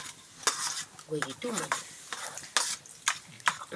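A cooking utensil stirring and scraping in a pan of sizzling food, with a series of sharp scrapes and knocks against the pan.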